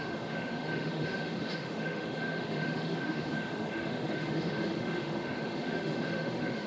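Freight train of loaded covered hopper cars rolling steadily past a grade crossing: a continuous rumble of steel wheels on the rails, with a thin steady high tone over it.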